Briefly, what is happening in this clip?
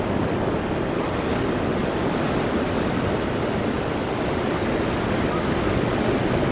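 Surf washing onto the beach.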